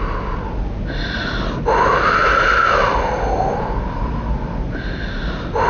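A woman's breathy, whistling whooshes, blown like a howling storm wind. They are long blows that rise and fall in pitch, each starting abruptly. One is under way at the start, and new ones begin about one and a half seconds in and again near the end.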